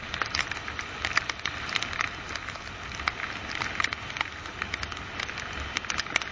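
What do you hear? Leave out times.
Steady rush of wind and wet road noise while riding a motorcycle through rain, with a dense crackle of raindrops striking the camera.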